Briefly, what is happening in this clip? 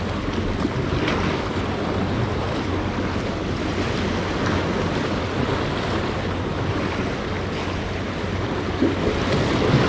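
Ocean surf breaking and washing against a rock jetty, with wind rumbling on the microphone. The wash swells and fades in slow surges.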